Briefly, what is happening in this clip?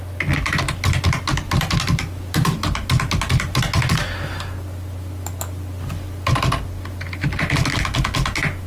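Typing on a computer keyboard: quick runs of key clicks in several bursts with short pauses between them.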